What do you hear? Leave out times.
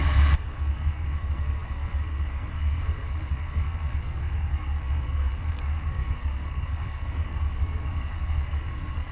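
Wind buffeting and road noise from a car driving at highway speed, heard by a camera mounted at the front grille.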